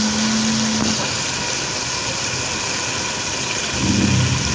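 Tomato masala frying in oil in a pan, a steady sizzle, with a single light tap about a second in.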